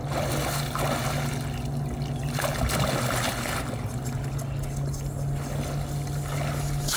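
Water sloshing and splashing around a capsized kayak as the paddler underneath tries to roll it upright, with a sharp splash about two and a half seconds in and a louder one near the end. A steady low hum runs underneath.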